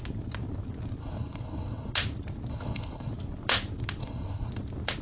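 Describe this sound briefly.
Fire crackling in a fireplace: irregular sharp pops and snaps, a handful of them much louder, over a steady low rumble.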